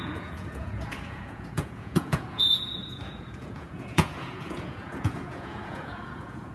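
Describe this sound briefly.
Volleyball rally: a string of sharp smacks of the ball being hit and landing, irregularly spaced, with short high-pitched sneaker squeaks on the court floor.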